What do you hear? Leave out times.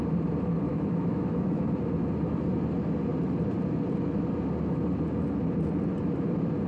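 Aircraft cabin noise in flight: a steady, loud drone of engines and rushing air, heard from inside the cabin.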